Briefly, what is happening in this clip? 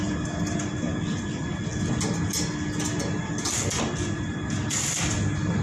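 Stick (arc) welding tacks on a steel trolley frame: short crackling bursts from the welding arc over a steady hum.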